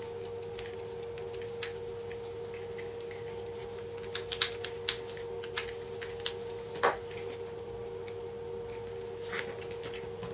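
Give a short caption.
Light plastic clicks and taps from pushing screw-terminal blocks onto a circuit board and fitting wires into them, scattered.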